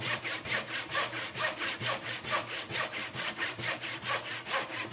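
Fine-toothed hand saw, guided by a dovetail jig, cutting a dovetail tail into a wooden board: quick, even back-and-forth strokes, about four a second.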